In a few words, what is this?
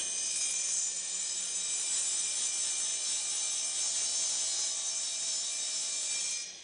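power saw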